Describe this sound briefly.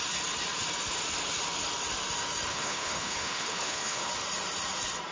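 Sawmill band saw cutting lengthwise through a coconut log.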